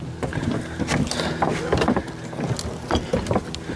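Footsteps on old, weathered wooden planks: irregular knocks and creaks, several a second.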